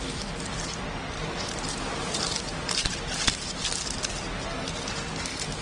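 Aluminium foil crinkling as it is peeled off a steel ring mold, with a few sharper crackles in the middle, over a steady background hiss.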